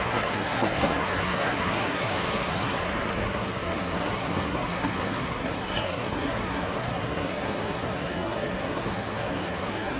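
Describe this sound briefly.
Steady outdoor background noise.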